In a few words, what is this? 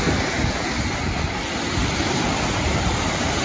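ocean waves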